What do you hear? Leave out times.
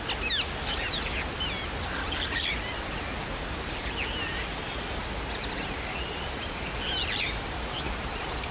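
Birds chirping with scattered short, high calls in small clusters, over a steady low rumble.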